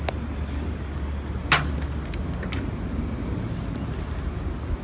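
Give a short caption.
Outdoor background: a steady low rumble with a few short sharp clicks.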